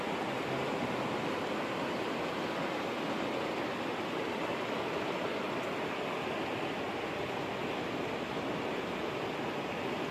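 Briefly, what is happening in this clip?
Steady rushing of flowing water, an even hiss that holds without change.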